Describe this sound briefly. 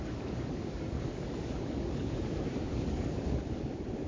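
Surf washing up a sandy beach.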